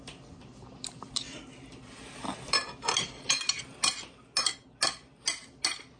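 Hard tapping close to the microphone: a run of sharp taps, about two a second, that starts a bit under three seconds in.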